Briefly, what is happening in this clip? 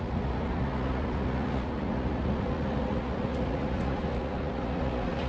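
Volvo B9TL double-decker bus heard from a seat inside while under way. Its 9.4-litre six-cylinder diesel runs at a steady hum under constant road noise, with a few faint rattles from the interior.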